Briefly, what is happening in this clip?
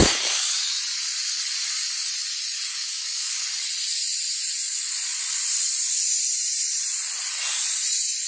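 KXSB15/500 cold-water high-pressure washer jet hissing steadily as it blasts wooden pallet boards, stripping off the bark and weathered surface.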